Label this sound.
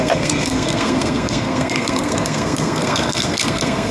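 food packaging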